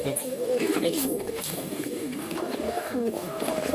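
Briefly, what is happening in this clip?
Several Madrasi fancy pigeons cooing continuously, their calls overlapping into a steady warbling chorus, with a few sharp clicks.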